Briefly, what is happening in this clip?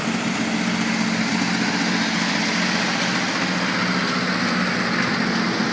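Vintage Dodge Power Wagon trucks driving slowly past, their engines running with a steady low hum.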